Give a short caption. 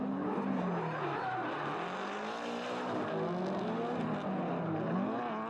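Drift cars' engines revving hard, the pitch rising and falling constantly with the throttle, over continuous tyre screech as the cars slide sideways through corners.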